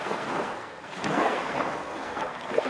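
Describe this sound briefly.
Ocean surf washing onto a beach.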